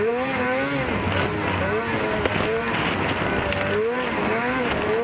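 Lynx RS racing snowmobile's engine heard from on board, revving up and down again and again as the throttle is worked over the track, with a single sharp knock about two seconds in.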